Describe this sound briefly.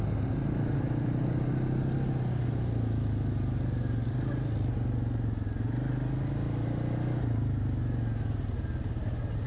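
ATV engine running close to the microphone while riding a dirt trail, its pitch rising and falling as the throttle is opened and eased off.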